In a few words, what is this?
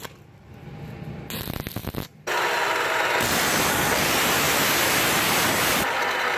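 bench grinder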